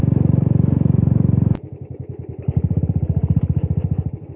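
Motorcycle engine running as the bike is ridden, heard from on the bike as a steady chug of firing pulses. About one and a half seconds in, the sound cuts abruptly to a quieter stretch of the same engine, which grows louder for about a second and a half and then eases off.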